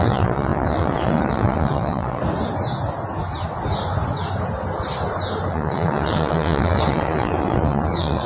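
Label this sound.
bird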